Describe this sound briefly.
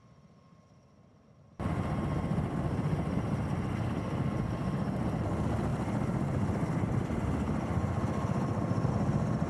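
Bell Boeing MV-22B Osprey tiltrotor running its twin turboshaft engines and proprotors through a dusty landing.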